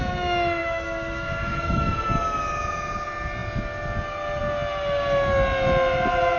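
High-pitched whine of FPV racing flying wings' electric motors and propellers, several tones at once, gliding slowly down in pitch. Wind buffets the microphone with a low rumble, with a sharp gust bump right at the start.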